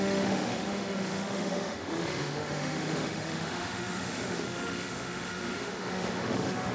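Racing motorcycle engines running on a beach sand track: a steady engine drone whose pitch dips slightly about one and a half seconds in.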